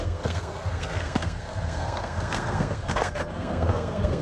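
Skateboard rolling and carving through a concrete pool bowl, its wheels rumbling on the concrete, with scattered clicks and knocks from the board.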